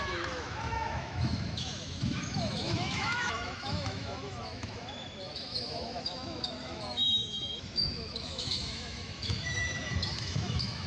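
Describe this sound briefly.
Sounds of a basketball game in a large gym: the ball dribbling on the court, short high sneaker squeaks, and spectators' voices and shouts.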